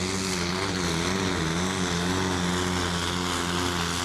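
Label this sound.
tractor engine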